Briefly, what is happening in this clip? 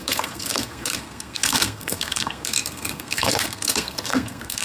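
Hands pressing and squeezing thick white slime, giving rapid trains of crackling clicks. After a cut, hands work clear slime packed with white foam beads.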